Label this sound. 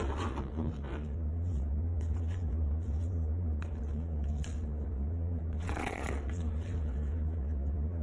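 playing cards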